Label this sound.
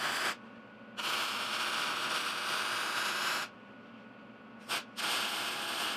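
welder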